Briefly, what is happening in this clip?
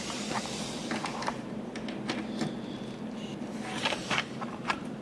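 Scattered clicks, knocks and rustling from handling a USB cable and plugging its connector into a desktop PC, over the steady hum of the running computer.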